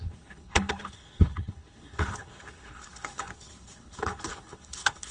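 Irregular knocks, clicks and rattles from a round mesh crab pot being lifted and shaken out in an aluminium boat. The loudest knock comes a little under one and a half seconds in, with a quick run of clicks near the end.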